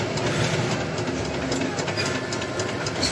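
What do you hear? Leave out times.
Steady engine and road rumble heard inside a bus cabin as the coach rolls along, with faint rattles.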